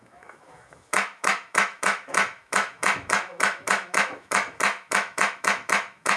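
Airsoft rifle firing semi-automatic: a string of about twenty sharp shots at roughly three a second, starting a little under a second in.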